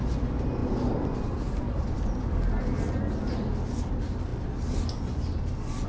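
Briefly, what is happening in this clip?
Camel-hair paintbrush swishing varnish onto a wooden panel in repeated strokes, over a steady low hum.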